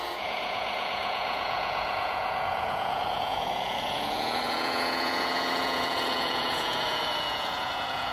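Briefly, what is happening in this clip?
Radio-controlled model vehicle's drive running with a steady whine.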